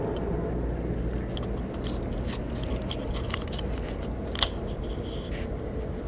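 A puppy mouthing and chewing at the pebbled ground right beside the camera: scattered small clicks and crunches, with one sharper click about two-thirds of the way in, over a steady low background noise.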